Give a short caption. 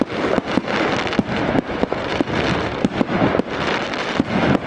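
Fireworks display in full barrage.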